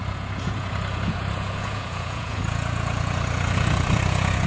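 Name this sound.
tractor engine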